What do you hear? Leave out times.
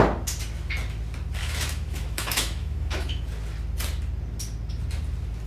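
Florist's scissors snipping through a bundle of flower stems: a run of irregular crisp cuts.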